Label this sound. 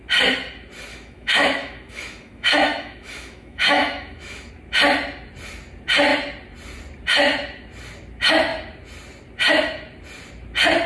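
woman chanting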